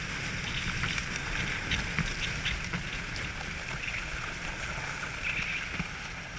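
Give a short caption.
Snowboard sliding and carving down groomed snow.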